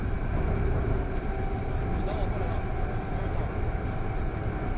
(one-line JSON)
{"title": "Xuhui District, Shanghai - Line 1 (Shanghai Metro)", "date": "2013-12-03 14:33:00", "description": "from Xujiahui station to Changshu Road station, Walking through the subway station, Binaural recording, Zoom H6+ Soundman OKM II", "latitude": "31.21", "longitude": "121.44", "altitude": "7", "timezone": "Asia/Shanghai"}